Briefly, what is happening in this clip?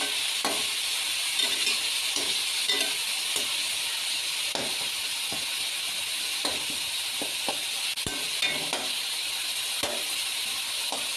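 Minced meat with onions, garlic and ginger sizzling in hot oil in a metal pot, a steady hiss.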